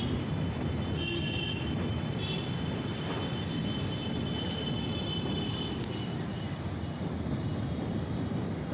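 A train running over a steel truss railway bridge: a steady rumble with high, thin wheel squeals that come and go, the longest from about two to six seconds in.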